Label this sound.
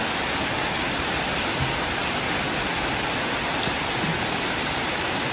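rain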